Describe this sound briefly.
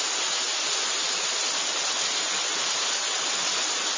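Heavy downpour: a loud, steady hiss of rain pouring down "like a waterfall".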